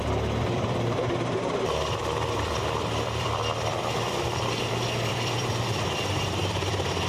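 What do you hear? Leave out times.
Loud, continuous aircraft noise, chiefly a hovering military helicopter's rotor and turbine.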